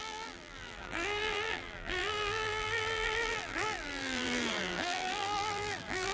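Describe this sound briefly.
Kyosho KE21 nitro engine in an MP9 1/8 buggy, fitted with a new tuned exhaust, revving hard as the buggy is driven.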